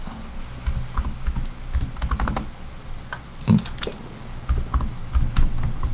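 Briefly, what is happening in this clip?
Scattered, irregular keystrokes on a computer keyboard and mouse clicks, light and fairly quiet, as dimension values are typed in and lines are adjusted.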